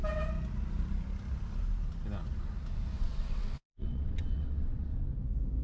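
Steady low engine and road rumble heard from inside a moving car's cabin, with a short horn toot just after the start. The sound drops out completely for a moment just before four seconds in, then the rumble carries on.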